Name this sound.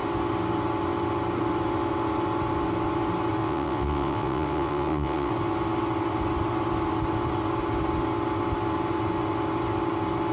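machine hum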